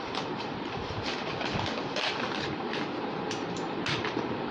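Paper and cardboard being handled: scattered crinkles and taps as packing paper is lifted out of a cardboard shipping box, the sharpest about two seconds in and again about four seconds in, over a steady background hiss.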